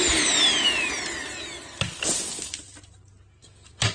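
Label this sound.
vacuum cleaner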